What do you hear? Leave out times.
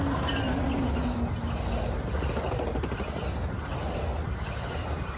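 Amtrak Pacific Surfliner passenger train sounds one short horn blast.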